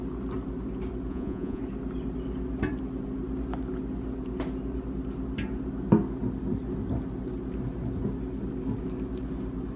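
Water being poured into tea cups of herbs and turmeric, with a few light clinks and knocks of cups and utensils over a steady low hum.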